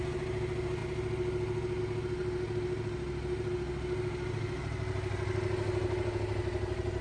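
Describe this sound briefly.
Yamaha XSR700's 689 cc parallel-twin engine idling steadily.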